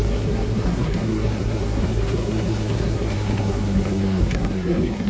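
Pickup truck engine running at low speed along a rough dirt track, a steady low drone whose pitch shifts slightly about three and a half to four and a half seconds in. A few short knocks sound over it, the loudest about four and a half seconds in.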